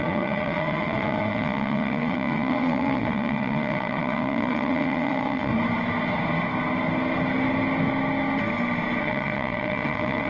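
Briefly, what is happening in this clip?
Citroën Saxo VTS rally car's 1.6-litre four-cylinder engine at full load from inside the cabin, the revs climbing and dropping sharply at each upshift several times over.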